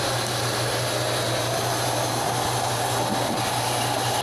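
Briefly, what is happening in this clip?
Steady low hum and rushing noise of running machinery, with cardboard packing being handled and pulled from a box.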